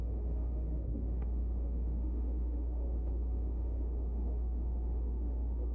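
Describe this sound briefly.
Onboard running sound of a Sotetsu 9000 series electric commuter train, with Hitachi IGBT VVVF inverter control and right-angle cardan drive, at a steady pace. A continuous heavy rumble comes from the wheels and rails, with faint steady whining tones over it.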